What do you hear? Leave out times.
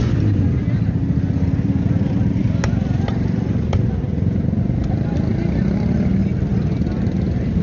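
A cleaver chopping a rohu fish on a wooden log chopping block.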